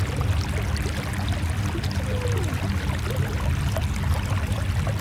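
Steady rushing noise with a low hum beneath it, unbroken throughout.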